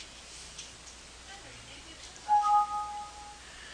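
Windows 7 system alert chime for a warning dialog: a short two-tone ding from the computer about two and a half seconds in, ringing for about a second.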